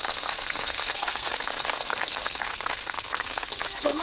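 Scattered, irregular sharp claps and clacks, about ten a second, over a faint steady hiss of outdoor crowd noise.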